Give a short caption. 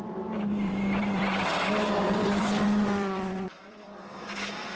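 Rally cars at competition pace: engines revving hard, climbing in pitch through the gears and falling off between pulls.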